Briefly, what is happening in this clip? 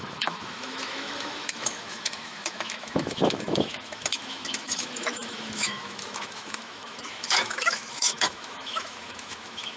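Hand-tool demolition work at an old brick wall and its window: irregular sharp taps, knocks and clinks, with a few heavier strikes.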